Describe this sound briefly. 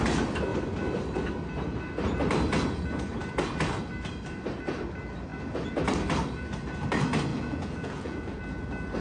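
A freight train of empty wind-turbine flatcars rolling past at close range.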